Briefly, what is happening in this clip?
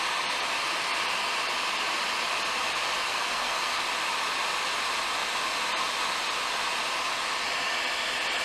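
Porter-Cable heat gun blowing steadily into a tin can to melt chunks of paraffin wax.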